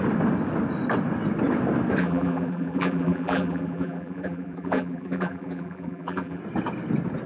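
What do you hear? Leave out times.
Kalka–Shimla narrow-gauge train coaches running on the track, heard from an open coach doorway. There is a steady rumble of wheels on rail, with irregular clicks and knocks from the rail joints.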